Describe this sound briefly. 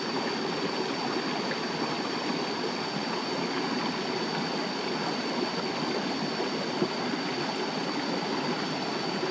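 Shallow rocky stream rushing and splashing over stones in a steady flow, with a steady high-pitched whine above it.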